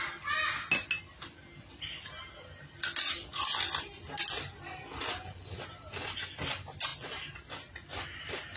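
Crispy fried chicken skin crunching in close bites and chewing, with a burst of loud crackly crunches about two and a half seconds in.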